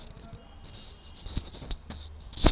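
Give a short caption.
Steel spoon scraping and clinking against a metal pot while stirring thick jaggery-and-sugar syrup.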